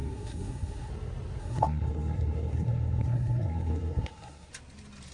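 Steady low rumble of a bus's engine and road noise inside the passenger cabin. It gets louder about two seconds in and drops off abruptly near the end.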